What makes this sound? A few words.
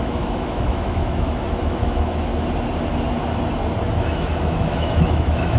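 train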